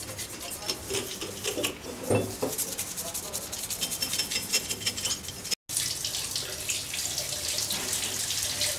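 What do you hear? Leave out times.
Metal scraping and clinking as a screwdriver works inside the piston bore of a car disc-brake caliper.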